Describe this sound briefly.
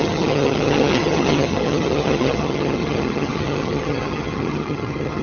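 Taiwan Railway electric multiple-unit local train departing.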